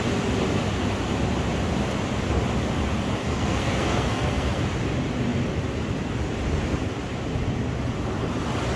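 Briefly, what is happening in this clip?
Ocean surf washing steadily onto the beach, mixed with wind buffeting the microphone.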